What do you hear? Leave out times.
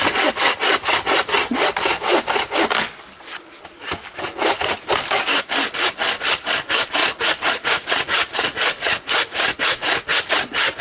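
Hand saw cutting through wood in quick, even back-and-forth strokes.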